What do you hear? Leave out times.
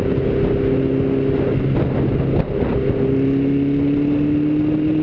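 Motorcycle engine cruising at motorway speed, droning steadily under heavy wind rush on the microphone.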